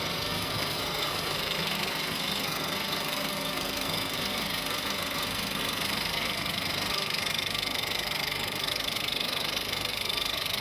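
Film projector running: a steady mechanical whirr with a fast, even clatter.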